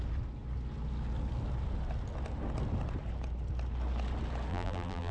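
A large fishing boat's engine running with a steady low drone, under a hiss of wind noise.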